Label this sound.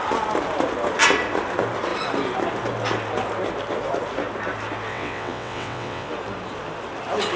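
horse hooves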